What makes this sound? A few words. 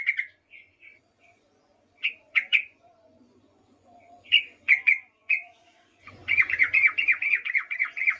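bulbul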